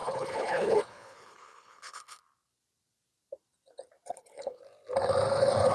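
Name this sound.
electric drill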